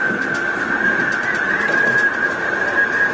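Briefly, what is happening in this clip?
Siemens H-Bahn suspended monorail car running along its overhead track, heard from inside the cabin: a steady high whine over an even rumble.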